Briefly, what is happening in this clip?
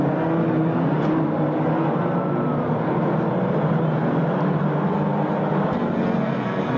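Engines of several banger racing cars running and revving on a shale track, with overlapping engine notes rising and falling.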